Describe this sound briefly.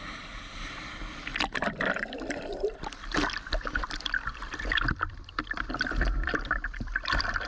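Sea water sloshing and splashing against a GoPro's waterproof housing held at the surface, with a constant low rumble and irregular sharp splashes.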